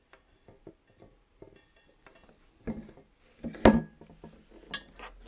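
Hard plastic clicks and knocks as a Starlink dish's mast is worked into its base mount, with a few sharp knocks in the middle and the loudest about four seconds in.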